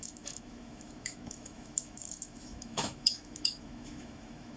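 Plastic bead necklace being handled and laid down: beads lightly clicking and clinking against each other, with a soft knock about three seconds in and two sharper clicks just after it.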